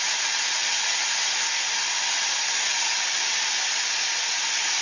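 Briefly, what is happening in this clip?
CNC lathe machining.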